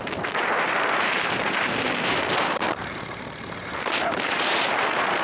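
Wind rushing over the microphone aboard a moving small boat, with the boat's engine and water noise mixed in as a steady loud rush. It drops for about a second around two and a half seconds in, then comes back.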